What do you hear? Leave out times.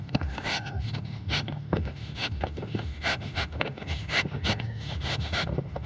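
Machete blade shaving the husk off a young green coconut.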